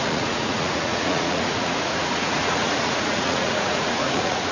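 Steady, loud rushing noise with no clear pattern or pitch.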